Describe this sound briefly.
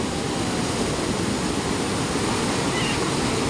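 Ocean surf breaking and washing up a shallow sandy beach, a steady rushing wash.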